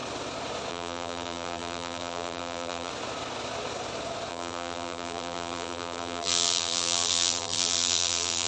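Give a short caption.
Homemade sliding-table circular sawmill running steadily.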